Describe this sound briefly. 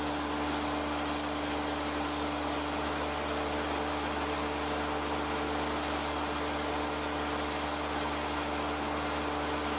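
1885 Ober copying lathe running with its chain-and-sprocket drive: a steady machine hum and whir with a few constant tones, holding the same pitch and level throughout.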